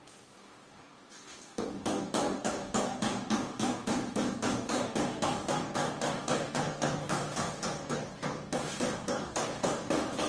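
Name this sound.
hammer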